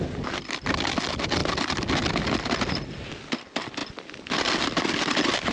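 Crisp crunching of snow underfoot with clothing rustling close to a body-worn microphone, made of many small sharp crackles. It drops away for about a second near the middle, then comes back loudly.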